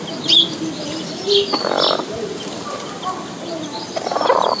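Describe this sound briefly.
Chicken chicks peeping in short high chirps beside a dust-bathing hen.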